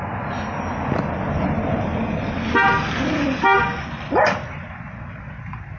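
A vehicle passing with two short horn toots about a second apart, then a brief sound that sweeps sharply up in pitch.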